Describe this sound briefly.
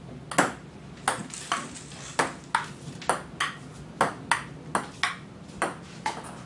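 Table tennis rally.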